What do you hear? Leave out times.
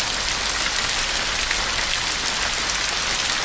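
Steady rain.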